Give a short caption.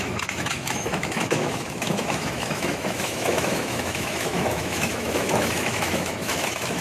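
Twin-shaft industrial shredder tearing up baby strollers: a steady run of crunching and cracking as the rotating cutter discs break down plastic wheels, fabric and metal frame tubing.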